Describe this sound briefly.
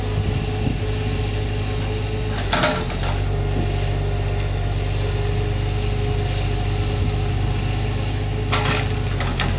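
Truck-mounted hydraulic log loader at work: an engine runs steadily with a wavering hydraulic whine over it, and several sharp knocks ring out as logs bang together in the grapple and on the load.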